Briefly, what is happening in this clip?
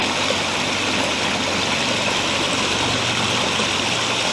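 Shallow stream rushing over rocks and stones, a steady, even rush of water.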